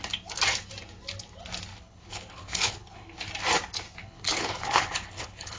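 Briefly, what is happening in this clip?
Foil wrapper of a cream cheese block crinkling and tearing as it is peeled open by hand: irregular crackling rustles.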